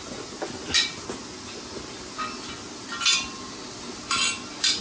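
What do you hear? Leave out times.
Metal tools and parts clinking and knocking now and then, about seven short, sharp clinks with a brief ring, as a motorcycle is taken apart.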